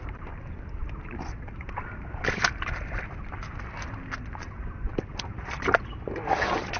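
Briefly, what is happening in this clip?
Hands sloshing and squelching in shallow muddy water among grass, in irregular splashes and wet clicks, over a low steady rumble.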